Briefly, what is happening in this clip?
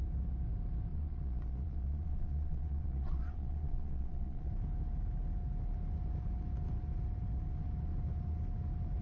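Boeing 777-300ER's GE90-115B turbofans at takeoff power, heard inside the cabin as the jet accelerates down the runway and lifts off: a loud, steady low rumble with a constant engine whine above it.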